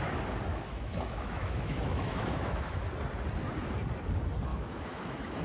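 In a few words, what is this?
sea waves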